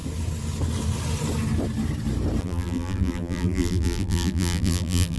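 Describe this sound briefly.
Cadillac CTS-V's V8 running at low revs with a deep, steady rumble.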